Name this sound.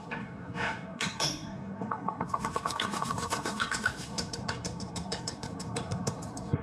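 water tap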